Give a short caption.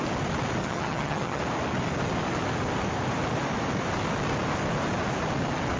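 Loud, steady wind rush over the microphone of a motorcycle ridden at speed, drowning out any clear engine note.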